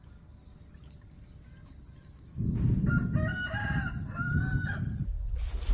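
A rooster crows, a call in several rising and falling parts starting about two and a half seconds in, over a low rumble. Near the end a cast net lands on the water with a splash.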